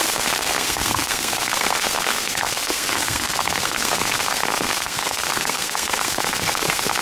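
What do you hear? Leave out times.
Steady rain falling on leaves and grass.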